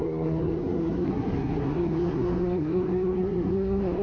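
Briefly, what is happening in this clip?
Kawasaki Ninja H2's supercharged inline-four running under way.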